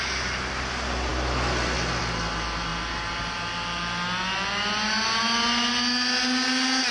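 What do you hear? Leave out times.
Losi DBXL RC buggy's small two-stroke gasoline engine revving up and down as the buggy is driven, its pitch rising under throttle and dropping sharply when the throttle is let off.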